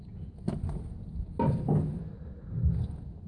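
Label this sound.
handling noise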